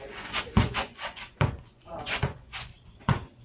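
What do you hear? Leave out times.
A basketball being dribbled on concrete.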